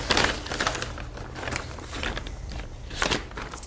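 Clear plastic bag crinkling and rustling as a coiled wiring harness is pulled out of it, with a couple of sharper crackles.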